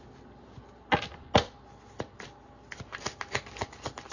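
Tarot deck being shuffled by hand: a quick run of light card clicks, about five a second, starting about three seconds in. Two sharp taps come just after a second in.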